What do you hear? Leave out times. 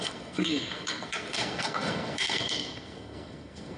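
Screwdriver and needle-nose pliers clicking and tapping on the parking brake shoe retaining clips and pins.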